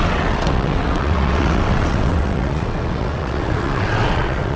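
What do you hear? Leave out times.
Steady road traffic noise from passing vehicles, including motorbikes, heard as a constant low rumble.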